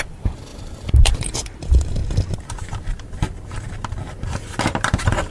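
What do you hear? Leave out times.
A small screwdriver turning a self-tapping screw into the drawbar of an HO scale model locomotive.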